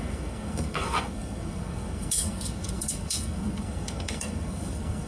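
Scattered sharp metallic clicks and clinks as a screwdriver and the removed hard drive's metal caddy are handled, loudest about two seconds in. A steady low hum runs underneath.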